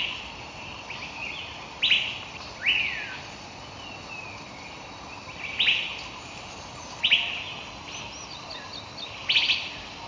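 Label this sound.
bird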